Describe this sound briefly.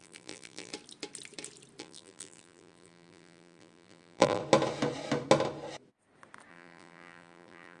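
A spoon scoops and ladles thick chicken and carrot stew, with wet squelching, dripping and many small clicks of the spoon against the dish.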